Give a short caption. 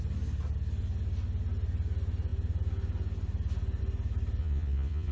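Elevator car travelling upward.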